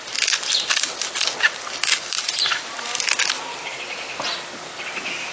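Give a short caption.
A metal teaspoon scraping and gouging the seeds and hard core out of a halved raw quince.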